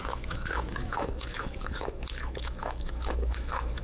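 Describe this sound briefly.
Close-miked chewing and biting of chewy braised beef skin: a fast, irregular run of sharp mouth clicks and crunches.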